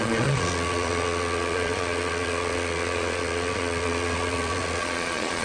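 Dyson 360 Vis Nav robot vacuum running steadily as it works along the base of a wall, a constant motor whir with a steady tone through it. Its low hum drops off about five seconds in.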